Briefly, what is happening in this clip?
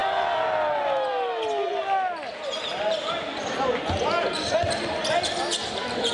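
Basketball game in a gym: the crowd in the stands talks and shouts, with the ball bouncing on the hardwood court now and then.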